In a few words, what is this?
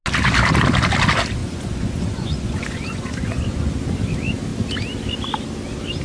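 pouring liquid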